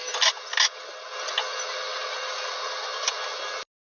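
Two sharp mechanical clacks about a third of a second apart as a cabinet door's hinge hardware is worked, then a couple of light ticks over a steady room hum. The sound cuts off suddenly near the end.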